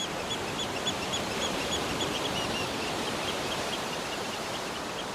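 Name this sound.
ocean waves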